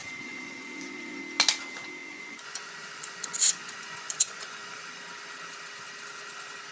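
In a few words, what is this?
metal tools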